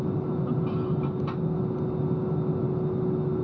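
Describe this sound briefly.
Cabin noise inside an Airbus A320-214 taxiing, heard from a window seat over the wing: a steady low rumble from its CFM56 engines running near idle, with a constant humming tone above it.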